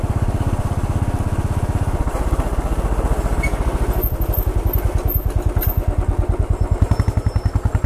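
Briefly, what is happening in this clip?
Royal Enfield Bullet 500 EFI's air-cooled single-cylinder engine running under way at low revs, a loud, steady engine beat.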